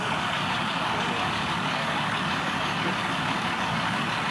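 School bus engine idling steadily while the bus stands stopped.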